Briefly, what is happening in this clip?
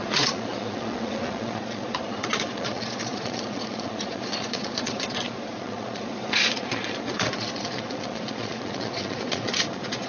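Small screwdriver clicking and tapping against the screws and plastic-and-metal parts of an inkjet printer's printhead assembly.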